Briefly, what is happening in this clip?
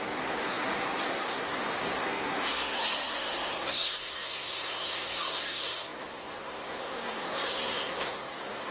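Sawmill machinery running: a circular saw and log conveyors make a steady, noisy rush.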